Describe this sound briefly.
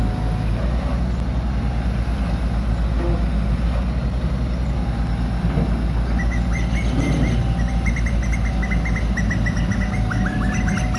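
Diesel engine of a Hitachi Zaxis 130 amphibious excavator running steadily while its hydraulics lower the boom and bucket.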